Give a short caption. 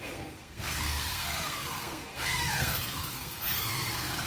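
Corded power tool, most likely an angle grinder, run in short bursts against galvanised metal furring channel. Its whine falls away each time it is released and spins down.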